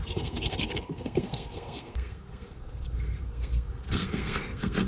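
Fingers pressing and rubbing damp green sand into a plaster core box: a faint, gritty scratching, busiest in the first two seconds, with scattered light clicks near the end.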